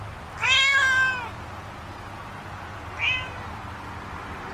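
A domestic cat meowing three times: a long, loud meow rising and falling in pitch about half a second in, a short meow around three seconds, and another starting near the end.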